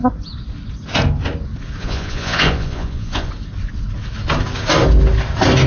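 A hen in a metal nesting box: a couple of short soft clucks, then a string of loud, harsh squawks, the loudest near the end.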